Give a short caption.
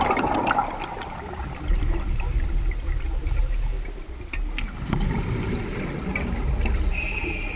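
Scuba diver breathing underwater through a regulator.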